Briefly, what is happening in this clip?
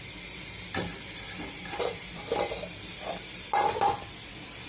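Metal kitchenware knocking and clanking against a stainless steel bowl and wok: a run of sharp knocks.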